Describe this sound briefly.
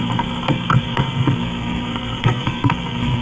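Plastic clicks from an HP laptop keyboard as its keys are pressed by hand while a replacement key is fitted.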